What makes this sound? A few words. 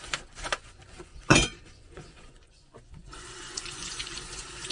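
water tap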